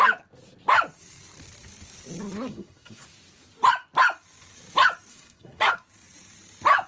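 Pomeranian barking excitedly in short, sharp yaps, about seven in all, some single and some in quick pairs.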